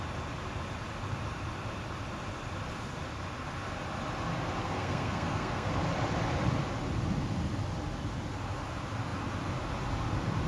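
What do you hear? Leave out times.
Urban night ambience: a steady low hum of distant traffic.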